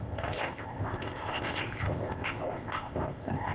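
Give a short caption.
Close-miked eating sounds: wet chewing, lip smacks and crunching as a man eats rice and chicken curry by hand, with a quick, irregular run of mouth clicks.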